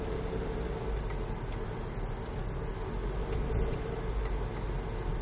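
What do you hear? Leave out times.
Road noise inside a moving car: a steady low rumble of tyres and engine at cruising speed.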